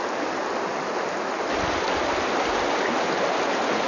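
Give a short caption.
Shallow, stony creek flowing.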